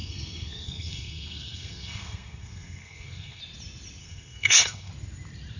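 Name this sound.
breath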